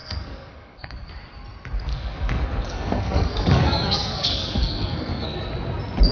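Basketball game play: a ball bouncing on the court in a run of sharp knocks, with short high squeaks of sneakers on the floor and scattered voices.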